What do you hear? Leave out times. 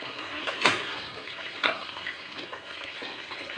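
Ketupat palas, glutinous rice parcels wrapped in palm leaves, frying in a wok of hot oil: a steady crackling sizzle.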